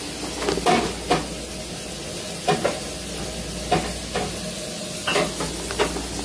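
A metal spoon knocking against the stoneware insert of a small crock pot of melted cheese and salsa, about eight sharp knocks with the loudest about half a second in, over a faint steady sizzle of frying food.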